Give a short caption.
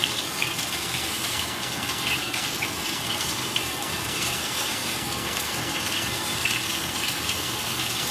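Pot of water boiling on the stove: a steady rushing noise with a low hum underneath.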